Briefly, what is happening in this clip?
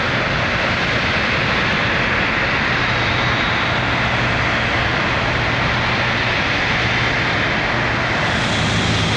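Jet airliner engines running loud and steady, a low hum under a strong hiss.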